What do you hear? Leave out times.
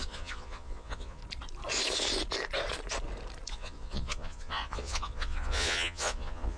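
Close-miked eating: noodles slurped from spicy malatang.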